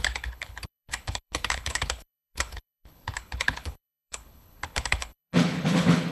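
Computer keyboard typing in about six quick bursts of keystrokes with short pauses between them. Near the end a fuller, denser sound with a low tone comes in.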